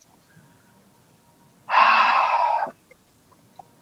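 One audible breath, about a second long, roughly halfway through; the rest is near silence.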